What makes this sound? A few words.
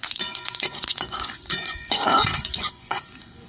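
frying spices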